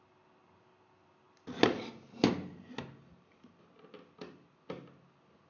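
Hard computer parts handled on a tabletop: two loud knocks about one and a half seconds in, then a series of lighter taps and clicks as the all-in-one liquid cooler's radiator and pump block are moved over the motherboard.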